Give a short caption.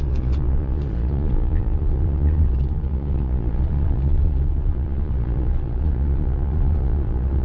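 Steady low rumble of tyre and road noise heard inside the cabin of a Tesla Model 3 electric car driving along at speed, with no engine note.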